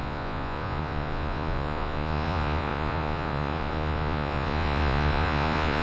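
Steady outdoor background noise, a rushing hiss over a low rumble that grows a little stronger in the second half.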